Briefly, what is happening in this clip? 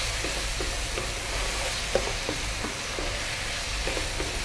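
Cubed beef with onions and spices frying on high heat in a non-stick pan: a steady sizzle, with scattered light scrapes and taps from a wooden spatula stirring it.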